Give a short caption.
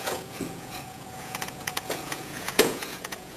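A few sharp knocks and clunks.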